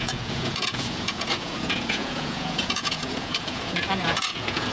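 Kitchen clatter: irregular sharp clinks of metal utensils and dishes, several a second, over a steady low hum.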